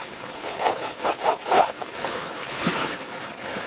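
Crumpled paper wadding being pulled by hand out of a motorcycle engine's exhaust ports: a run of short rustles and rubs, with a second one about three seconds in.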